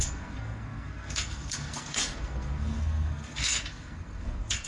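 Scattered metallic clicks and clinks as hands work the refitted rear wheel's axle and hub in a bicycle repair stand, over a low rumble.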